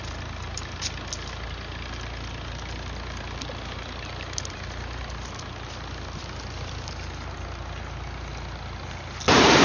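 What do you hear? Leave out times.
A low steady hum with a few scattered sharp clicks.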